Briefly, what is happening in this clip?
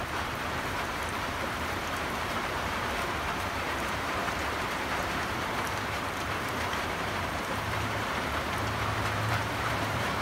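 Steady rain falling, an even hiss.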